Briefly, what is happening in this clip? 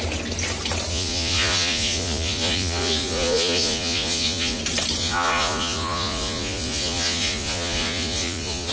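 Handheld shower head spraying steadily, the water splashing onto a baby monkey's fur and streaming onto a plastic stool and tiled floor.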